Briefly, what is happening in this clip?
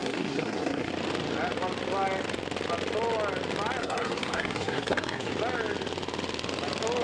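Several racing lawn mowers with governed single-cylinder engines running together around a dirt track. Their engine pitches rise and fall repeatedly as the machines pass and work through the turns.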